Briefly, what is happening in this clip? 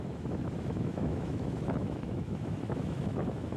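Wind buffeting the microphone of a camera on a moving motorcycle: a loud, steady low rumble with irregular gusts.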